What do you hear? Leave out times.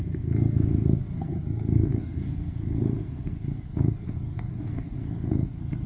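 Tuxedo cat purring loudly and continuously.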